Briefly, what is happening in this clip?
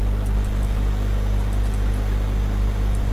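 Steady low electrical hum with hiss from the recording setup, with a few faint computer keyboard key clicks as a word is typed.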